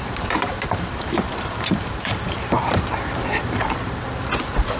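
Handling noise from fighting a hooked smallmouth bass from a small boat: a scatter of short clicks and knocks, the loudest a little past two seconds in.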